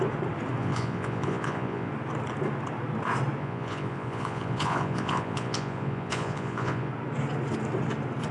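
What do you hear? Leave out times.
Handling noise from smartwatch packaging: irregular light clicks and knocks as the plastic tray, strap and cardboard box are moved.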